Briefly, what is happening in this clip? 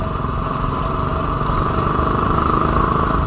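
Royal Enfield Lightning 535's single-cylinder engine running as the motorcycle is ridden.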